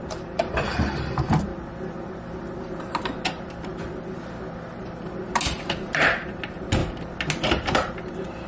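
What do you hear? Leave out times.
A capsule coffee machine being handled: a scatter of short plastic clicks and knocks as a mug is set in place and the machine's lid is opened and closed.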